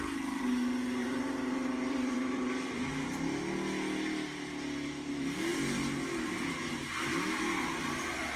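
Car engine revving and accelerating on an action film's soundtrack, played through a TV: a steady engine note for about three seconds, then the pitch climbing and swinging up and down as the revs change.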